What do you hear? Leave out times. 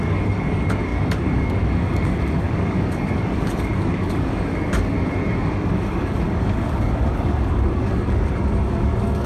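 Steady rumble and hiss of a Boeing 777-300 airliner cabin in flight, from the engines and airflow, with a few faint clicks.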